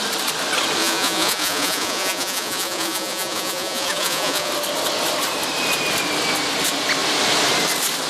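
Plastic shipping wrap crinkling and rustling as it is pulled off a kayak, a dense steady crackle of many small clicks.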